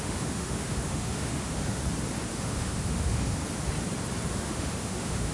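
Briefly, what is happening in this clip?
Steady low rumble with a faint hiss, with no distinct events: the background noise of a lecture recording during a pause in the talk.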